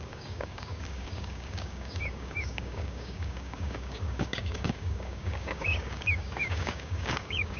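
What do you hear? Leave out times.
Ducklings peeping faintly, short high chirps coming in small scattered clusters, with occasional sharp clicks.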